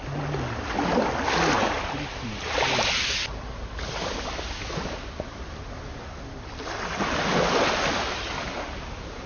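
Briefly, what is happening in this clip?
Small waves of a calm sea washing onto a fine-pebble shore.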